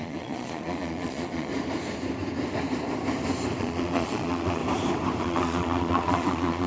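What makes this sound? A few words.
train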